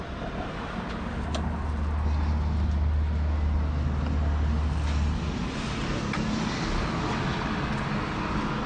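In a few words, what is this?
power tailgate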